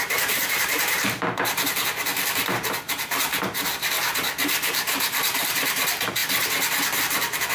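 Hand sanding a painted plastic car body part with a folded piece of sandpaper: rapid back-and-forth scraping strokes, taking the paint off down to the plastic to prepare it for plastic welding. The strokes stop near the end.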